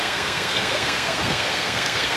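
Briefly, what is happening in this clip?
Outdoor campground ambience through a camcorder microphone.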